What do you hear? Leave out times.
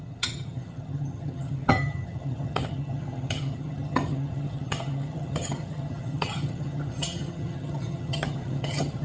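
A metal spoon clinking and scraping against bowls as flour is scooped out and tipped into a ceramic mixing bowl.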